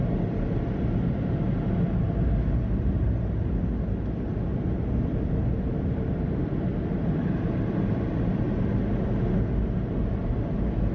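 Tunnel car wash air dryers blowing, heard from inside the car: a steady, loud rushing noise that does not change.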